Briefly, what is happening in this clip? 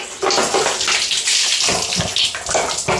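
Tap water running and splashing over a Samsung washing machine's plastic detergent drawer as it is rinsed and rubbed by hand, the splashing uneven as the drawer is turned in the stream.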